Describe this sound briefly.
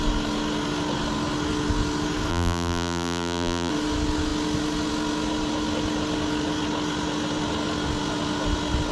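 Pressure washer running steadily, with the pump's hum under the hiss of its water jet blasting concrete through a round surface-cleaner head.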